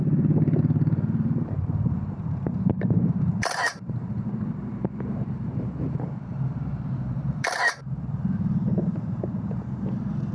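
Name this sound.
camera shutter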